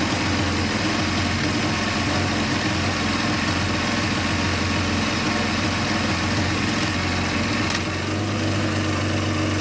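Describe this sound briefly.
Ducati Panigale 1199 V-twin World Superbike engine held at steady revs for a practice start.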